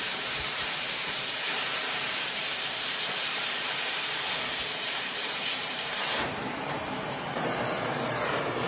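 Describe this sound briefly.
Oxy-fuel cutting torch.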